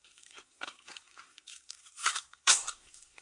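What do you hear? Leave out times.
A person chewing and crunching food close to the microphone, with a steady run of short, crisp crunches.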